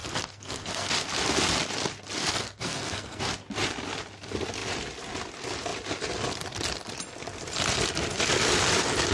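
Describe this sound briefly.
A clear plastic bag crinkling and rustling in irregular bursts as it is worked off a rack power amplifier.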